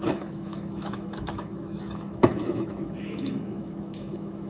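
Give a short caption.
Scattered, irregular sharp clicks.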